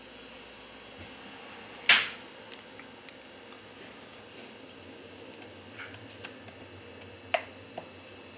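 Small clicks and taps of a smartphone's parts being handled and pressed into place on a bench: one sharp click about two seconds in, the loudest, and another sharp click about three quarters through followed by a lighter one, with faint ticks between.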